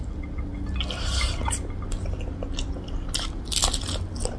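Close-miked eating by hand: fingers working rice and curry on a plate, then biting and chewing with scattered crunches and wet mouth clicks.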